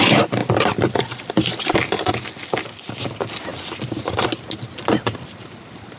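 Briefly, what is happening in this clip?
Close-up leatherworking handling sounds: a knife drawn in several long strokes through crocodile leather along a steel ruler, between clicks and scrapes of the ruler and the hide being moved on a cutting mat.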